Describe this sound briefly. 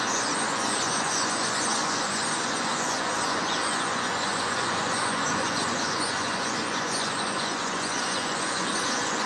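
Outdoor ambience at dusk: a steady wash of background noise with many faint, short chirps scattered throughout.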